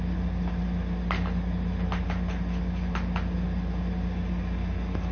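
Plastic balls clicking in a tiered track-ball cat toy as kittens bat at them: several short, sharp clicks at irregular moments over a steady low hum.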